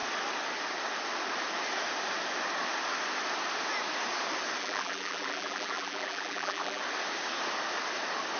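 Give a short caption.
Small waves breaking and washing up a beach of the Mediterranean Sea: a steady hiss of surf.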